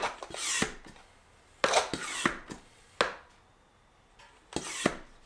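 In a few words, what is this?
hand vacuum pump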